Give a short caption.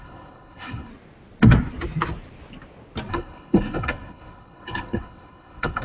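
Computer keyboard keystrokes: a dozen or so irregular clicks and taps.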